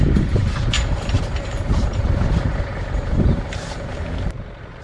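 A metal farm gate being swung shut and fastened, with a few sharp metallic clinks from the gate and its chain over a steady low rumble.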